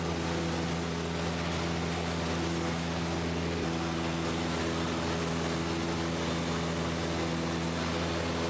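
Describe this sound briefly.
Cessna 172's piston engine and propeller running steadily at an even pitch, heard from inside the cabin.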